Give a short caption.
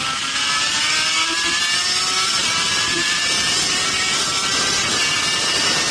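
Suter MMX-500 V4 two-stroke racing motorcycle engine, first heard onboard at speed, pulling hard with its pitch climbing under heavy wind rush.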